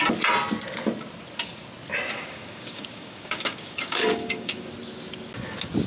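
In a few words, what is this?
ratchet wrench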